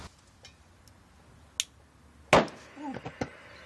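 A faint click, then about a second later a single loud pop as hydrogen gas at the stove burner ignites with a flashback.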